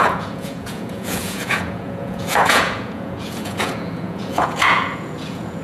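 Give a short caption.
A table knife scraping and cutting on a countertop, spreading apple jam over a sponge cake sheet and trimming its crusty edges: irregular short scrapes and cuts, some sharper than others, over a steady low hum.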